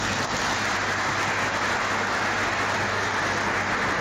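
Audience applauding, a dense steady clapping.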